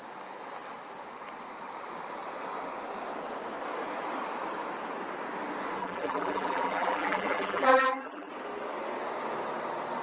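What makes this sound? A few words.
road traffic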